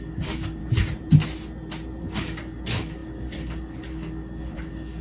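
A few light knocks and clatters of dishes and utensils being handled, the sharpest a little over a second in.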